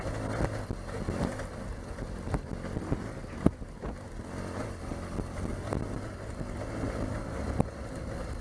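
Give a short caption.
Adventure motorcycle engine running at low speed off-road, its note rising and falling with the throttle over rough grassy ground, with a few sharp knocks from the bike jolting over bumps and some wind on the microphone.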